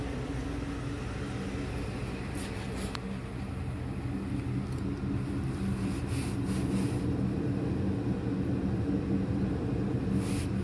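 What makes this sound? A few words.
car engine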